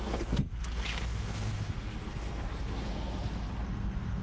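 Diesel locomotive engine running with a steady low rumble, heard from inside the cab while the locomotive moves.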